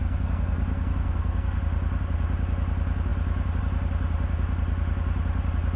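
Can-Am Maverick side-by-side's engine idling steadily, with an even low pulse.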